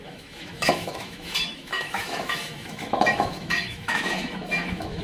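Stainless steel dog food bowls clanking and ringing as they are handled and set down on a tiled floor, about five metallic clangs spread over a few seconds.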